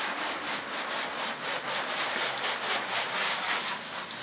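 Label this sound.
garden hose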